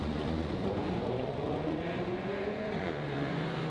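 Cars racing flat out down a street, engines rising in pitch under full throttle, with a drop in pitch about three seconds in as one shifts up.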